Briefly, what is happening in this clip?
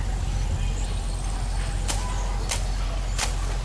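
Four sharp, short cracks at uneven intervals over a steady low hum.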